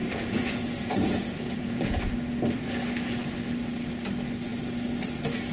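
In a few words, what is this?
phonostage noise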